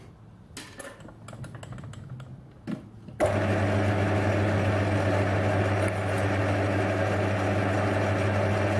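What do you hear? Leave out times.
A few light clicks.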